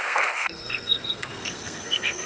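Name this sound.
applause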